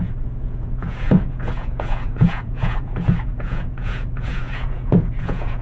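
Gloved hands kneading and squeezing oil-coated baking soda in a glass bowl: a run of gritty scrunching rubs, about three a second, from about half a second in, with a few sharper knocks, the loudest about four and a half seconds in.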